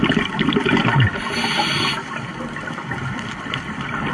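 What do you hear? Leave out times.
A scuba diver breathing on a regulator underwater.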